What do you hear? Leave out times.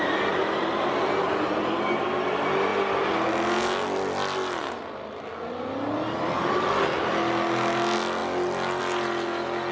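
Dodge Charger SRT8 392's 6.4-litre Hemi V8 revved hard during a burnout, the rear tyres spinning and smoking on concrete; the engine note rises in sweeps and is held high.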